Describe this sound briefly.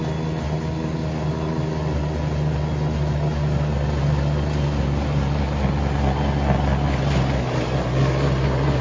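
PowerSmart 80V battery-powered two-stage snowblower running with a steady motor hum as it clears wet, slushy snow, growing louder as it comes closer.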